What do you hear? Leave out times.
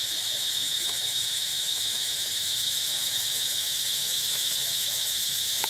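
Steady insect chorus: a constant shrill drone at one pitch that does not let up.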